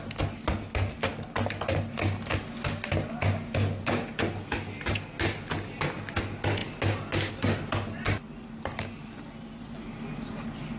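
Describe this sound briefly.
Metal potato masher pounded again and again into chocolate sandwich cookies in a plastic bowl, crunching them into crumbs.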